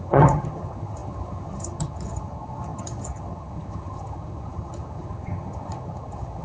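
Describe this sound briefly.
Metal spoon clinking against a glass bowl: about six short, sharp clinks scattered over half a minute, one of them a pair in quick succession.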